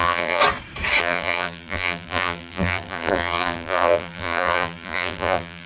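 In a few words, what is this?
spatula stirring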